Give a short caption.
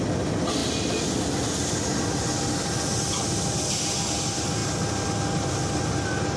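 Passenger train at a station platform: coaches rolling slowly and a KAI CC206 diesel-electric locomotive running, a steady rumble with several brief high-pitched bursts.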